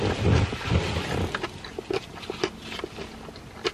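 A person chewing a big mouthful of a lamb bowl close to the microphone. The chewing is loudest over the first second and a half, then goes on more softly with scattered small wet clicks.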